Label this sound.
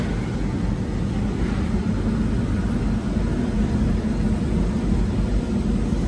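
vehicle engine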